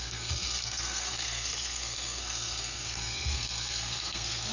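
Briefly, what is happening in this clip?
Sausage pieces sizzling in hot olive oil in a nonstick frying pan, a steady frying hiss, with a few light knocks.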